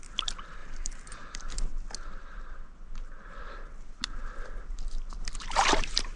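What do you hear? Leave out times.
Crackling rustle and sharp clicks of clothing and gear rubbing and knocking close to a body-worn action camera as the angler handles the landing net. The noise comes and goes unevenly.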